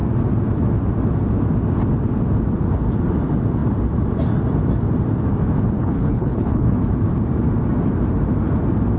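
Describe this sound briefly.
Cabin noise inside an N700 series Shinkansen car travelling at speed: a steady low rumble and rush of wheels, track and air, with a few faint light clicks.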